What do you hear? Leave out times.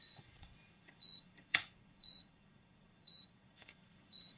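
Deerma DEM-F628S humidifier beeping.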